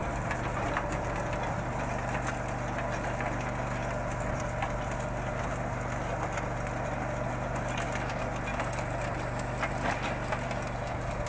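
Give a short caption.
Swaraj Code compact tractor engine running steadily.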